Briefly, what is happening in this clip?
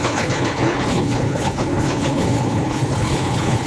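Sumitomo 490 hydraulic excavator's diesel engine running steadily under load with its hydraulics whining, while the bucket digs and scrapes through soil with occasional knocks.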